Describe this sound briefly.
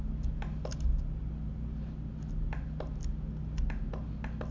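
Computer keyboard and mouse clicking.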